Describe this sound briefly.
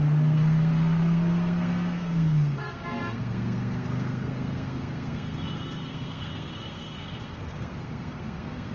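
City street traffic noise with engines running.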